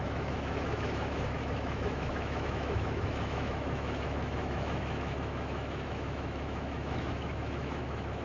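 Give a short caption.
Steady wash of sea water with a low, even hum underneath.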